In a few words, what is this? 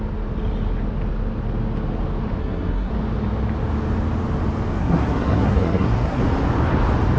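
wind noise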